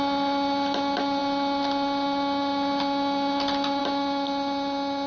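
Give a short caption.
A steady electrical hum with a buzzing edge from a party speaker, with a few sharp clicks over it.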